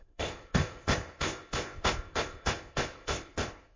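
Claw hammer striking a mineral-insulated copper-clad (pyro) cable laid on steel vice jaws, about eleven quick, evenly spaced blows at roughly three a second, flattening the round copper-sheathed cable.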